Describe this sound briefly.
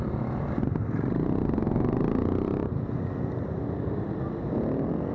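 A procession of motorcycles of mixed types (sport bikes, dirt bikes, scooters) passing close by one after another, many engines running at once. Their pitches keep rising and falling as each bike accelerates and goes past.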